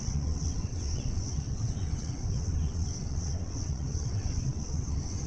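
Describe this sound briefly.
Insects chirring outdoors in a steady, pulsing high-pitched trill over a low rumbling noise.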